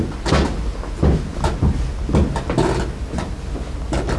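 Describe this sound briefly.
A series of irregular knocks and thumps.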